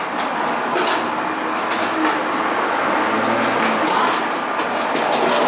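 Hand tools clanking and scraping on metal while a bolt holding the belt tensioner is worked loose, with three louder sharp knocks and smaller ticks between them.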